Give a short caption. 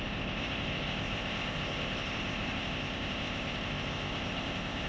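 John Deere 5125R tractor's four-cylinder diesel engine idling steadily.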